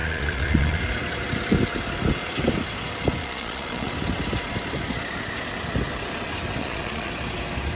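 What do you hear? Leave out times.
Steady low vehicle rumble.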